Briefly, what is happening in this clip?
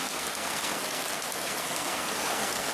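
Heavy rain shower falling steadily, big drops splashing on a paved street and lawn.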